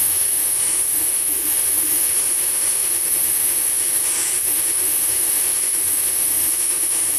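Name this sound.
lathe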